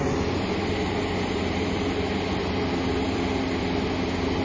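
Diesel engine of an IMT 215 tracked rotary piling rig running steadily, a low, even drone.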